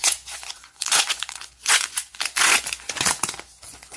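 Foil-lined wrapper of a Topps Heritage baseball card pack crinkling as it is torn and peeled open by hand, in a run of irregular crackly bursts.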